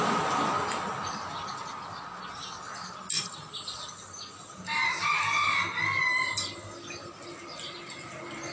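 A rooster crows once, a call of about a second and a half starting about five seconds in. A passing vehicle fades out in the first second, and a single sharp click comes a little after three seconds.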